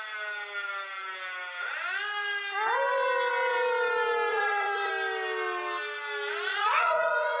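Small dog howling in long drawn-out notes, each rising at the start and then sliding slowly down in pitch, with new howls starting about one and a half seconds in and again near the end, along with a fire truck siren sound.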